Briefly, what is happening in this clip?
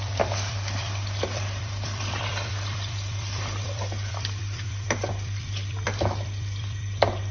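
A wooden spoon stirring boiled chickpeas into masala gravy in a cooking pot, with scattered knocks and scrapes against the pot.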